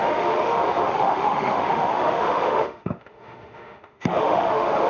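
Handheld trigger-start gas torch fired twice, each burst opening with a click of the igniter and then a steady flame hiss for about two and a half seconds. It is being passed over freshly poured epoxy to bring up and pop air bubbles.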